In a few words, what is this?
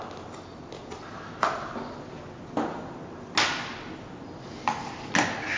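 hand tool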